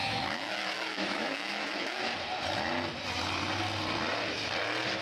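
Monster truck engine revved hard in several quick blips, each one rising and falling in pitch.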